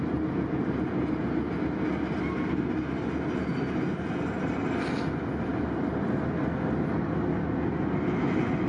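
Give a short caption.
Steady low rumble of a harbour tug's diesel engines running under load while towing a ship with a failed engine through a lock.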